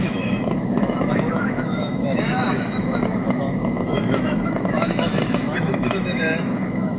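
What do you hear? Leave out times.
Steady road and engine noise of a car driving at motorway speed, heard from inside the cabin, with indistinct voices mixed in.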